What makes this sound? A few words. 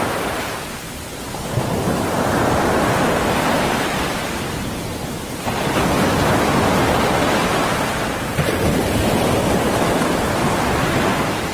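ocean waves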